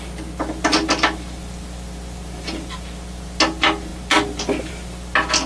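Hand screwdriver turning small screws into a metal computer-case panel: short clusters of sharp clicks and metallic rattles, about a second in, twice around the middle with the loudest click, and again near the end.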